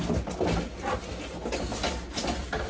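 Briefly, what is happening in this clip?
Cardboard box and its packing being opened and unpacked by hand: irregular rustling, scraping and knocking.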